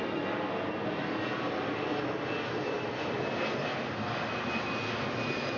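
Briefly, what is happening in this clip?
Twin-engine jet airliner passing low overhead, its engines a loud, steady rumble with a whine that slowly falls in pitch.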